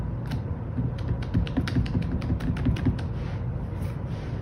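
Plastic-cased ink pad dabbed repeatedly onto a clear stamp to ink it: a run of faint, light taps, about four a second, that stops a little after three seconds in.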